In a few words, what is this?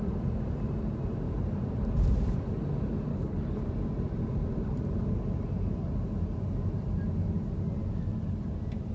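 car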